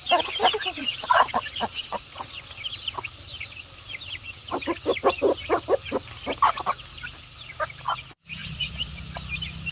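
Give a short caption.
Chickens clucking.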